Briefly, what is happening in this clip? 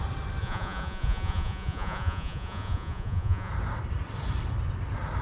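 Twin 30 mm electric ducted fans of a UMX A-10 Thunderbolt II RC jet whining steadily as it flies high overhead, over a steady low rumble.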